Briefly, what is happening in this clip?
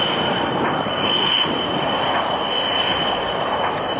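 JF-17 Thunder's single RD-93 turbofan at high power on the takeoff roll: a steady jet roar with a thin high whine held throughout.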